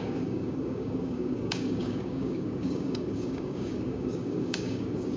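Hoof nippers snapping through an overgrown horse's hoof wall during a trim: four sharp clicks one to two seconds apart, over a steady low background hum.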